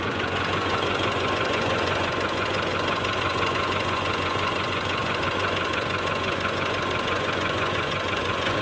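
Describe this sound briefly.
2008 Mitsubishi Strada Triton GLS four-cylinder diesel engine idling with a steady, fast tak-tak-tak knock, louder with injector No. 1 connected: most likely piston slap in cylinder 1, the piston striking the cylinder wall.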